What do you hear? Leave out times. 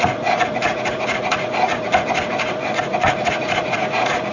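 Chef's knife rapidly mincing garlic on a wooden cutting board.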